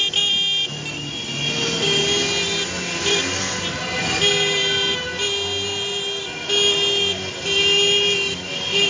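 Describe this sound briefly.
Celebratory car horns honking in street traffic, over the running engine of the motorcycle carrying the microphone.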